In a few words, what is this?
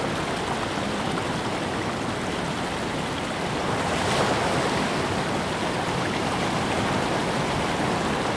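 ocean waves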